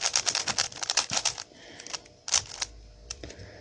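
A plastic 3x3 Rubik's cube turned quickly by hand, its layers clacking in a fast run of clicks for about a second and a half, then a few single clicks.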